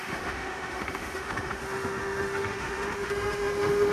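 2004 Yamaha 200 hp HPDI two-stroke outboard running at speed, its steady whine rising slowly in pitch and getting louder, with wind buffeting the microphone.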